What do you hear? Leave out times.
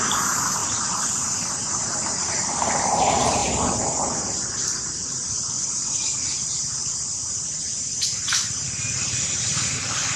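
Steady, high-pitched insect chorus.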